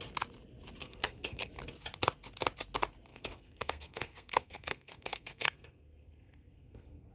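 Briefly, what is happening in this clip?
Scissors snipping through a woven placemat.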